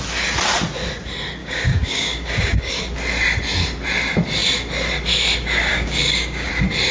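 A frightened person's quick, heavy breathing close to a phone microphone, in repeated short puffs. A sharp click comes about half a second in, and a few dull thumps follow a second or two later.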